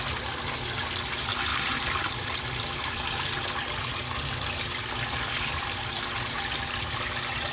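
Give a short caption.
Water pouring steadily from a top-loading washing machine's fill spout into the drum, splashing onto wet sponges and foam.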